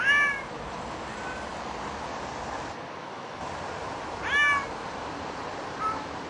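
Domestic cat meowing behind a window pane: two loud calls that rise then fall in pitch, about four seconds apart, with two fainter short meows between them. These are the cries of a cat left shut alone in a flat for days.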